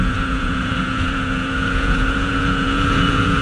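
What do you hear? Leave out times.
Bajaj Pulsar RS200's single-cylinder engine pulling through the gears under a steady rush of wind.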